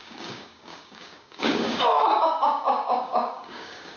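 Chiropractic thrust to the middle thoracic spine on the patient's exhale: a sudden burst of sound about one and a half seconds in, followed at once by the patient's voice crying out for about a second and a half.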